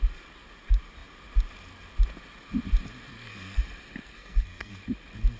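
A surfboard being paddled out through whitewater: a steady wash of water with dull low thumps about every two-thirds of a second, in time with the paddle strokes. Low grunts from the paddler come in around the middle.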